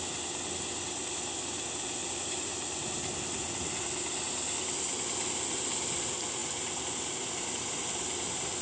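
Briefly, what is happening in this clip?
Combine harvester running steadily while unloading: a continuous drone of its engine and machinery, with the grain auger discharging into a truck.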